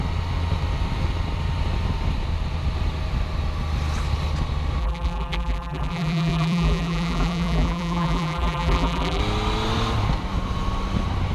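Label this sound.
motorcycle engine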